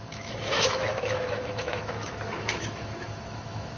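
A person chewing food with soft, wet mouth clicks and smacks.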